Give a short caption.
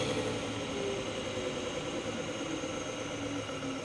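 Belt and disc combination sander running with a steady hum while a wooden board is pressed to the sanding disc in several passes, each adding a hiss of abrasive on wood.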